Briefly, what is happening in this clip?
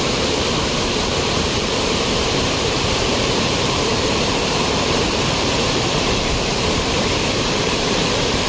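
Whitewater rushing and tumbling over boulders in a rocky stream below a waterfall, a loud, steady rush.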